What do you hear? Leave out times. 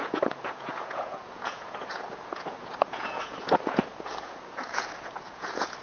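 Footsteps walking over grass and dry leaf litter: irregular soft crunches and rustles, a few sharper steps. A thin, steady high-pitched tone runs underneath.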